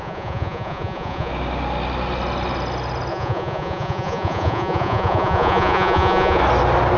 Loggin Truck Passing, Liscomb Game Sanctuary
Logging truck passing through the Liscomb Game Sanctuary. April 24th 2010 1143hrs.
Nova Scotia, Canada